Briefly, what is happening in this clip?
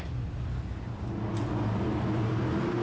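Race car engines running steadily in the pit area, a continuous low drone.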